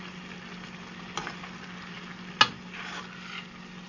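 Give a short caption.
Chicken spaghetti in broth sizzling steadily in a pot over a low hum.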